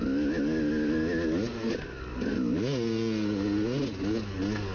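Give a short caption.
Dirt bike engine ridden hard along a trail, its pitch rising and falling over and over as the throttle is opened and shut through the gears, with a few brief drops where the throttle is chopped.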